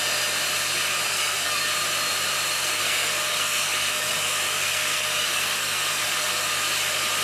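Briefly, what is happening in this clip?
Ultenic P30 Combo pet-grooming vacuum running steadily while its brush head is worked through a dog's coat: an even rush of air with a steady motor whine.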